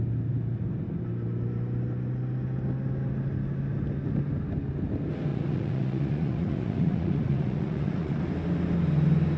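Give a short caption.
Kawasaki Z900RS's inline-four engine and exhaust under way.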